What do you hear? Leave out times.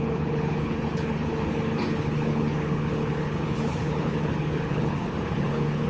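Heavy diesel engines of a container-lifting machine and a truck running, the engine note stepping up and down as the container is hoisted off the trailer.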